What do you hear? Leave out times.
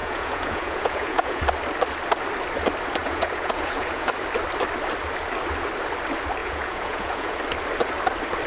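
Steady rush of a flowing river, with scattered sharp clicks and smacks of someone chewing close by.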